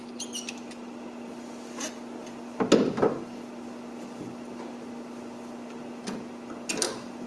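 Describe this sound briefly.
Ratchet strap being handled and threaded: webbing rustling and sliding.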